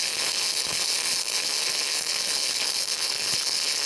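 MIG welding arc from a Tenya MIG 255 welder burning wire into steel: a steady hiss with a few faint pops.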